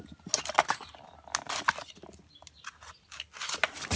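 Irregular light clicks and taps of hand tools and small parts being handled while a chainsaw is taken apart.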